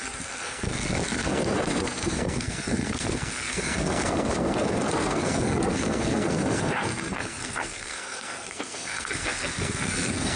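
YT Capra mountain bike running fast down a dry dirt trail: wind rushing over the camera and tyres rolling on loose dirt, with scattered knocks and rattles from the bike over bumps. It quietens briefly about two-thirds of the way through.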